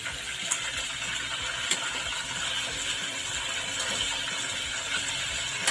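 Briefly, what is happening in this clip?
Chicken wings deep-frying in hot oil in a pot, a steady sizzle and bubbling, with a few sharp clicks scattered through it.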